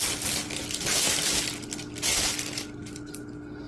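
Small plastic bags of diamond painting resin drills crinkling as they are handled, in three short bursts over the first two and a half seconds.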